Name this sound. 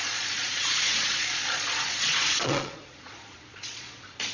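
kitchen noise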